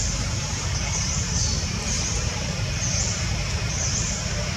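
Forest ambience: a faint, steady high-pitched buzz that dips in pitch and comes back about once a second, over a low rumble.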